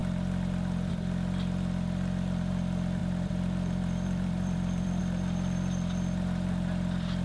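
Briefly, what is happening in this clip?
Sports car engines.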